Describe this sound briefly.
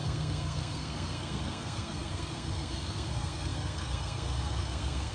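Steady kitchen stove noise: a low hum with an even rushing hiss while a gas burner heats a wok of oil for deep frying.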